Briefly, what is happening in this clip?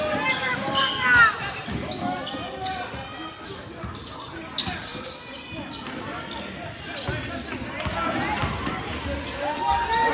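Basketball bouncing on a hardwood gym floor during play, with repeated dribbles. Players and spectators call out over it, echoing in the large gym.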